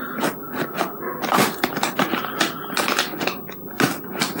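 A knife blade worked under the glued flap of a cardboard snack box to pry it open: irregular scraping, clicking and crinkling of the cardboard, with a couple of sharper snaps, one about one and a half seconds in and one near the end.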